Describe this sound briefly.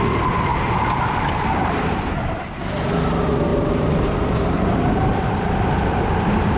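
Rental kart's four-stroke engine heard from onboard while lapping, its note rising and falling with the throttle through the corners, over steady wind noise.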